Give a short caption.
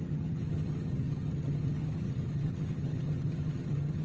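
Steady drone of an ATR 42-600's Pratt & Whitney PW127M turboprop engines and propellers in flight, heard inside the passenger cabin. A strong, even low hum from the propeller blades sits over the rush of engine and airflow noise, unchanging throughout.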